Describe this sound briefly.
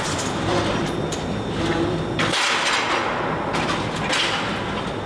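Several scattered knocks and rustles of handling.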